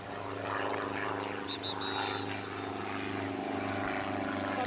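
A steady engine drone holding an even pitch throughout, with a few short high tones about two seconds in.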